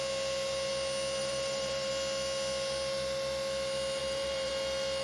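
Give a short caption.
Electric-over-hydraulic boat lift's pump unit running steadily under load, raising the boat: a constant whine over a fast, even low pulsing.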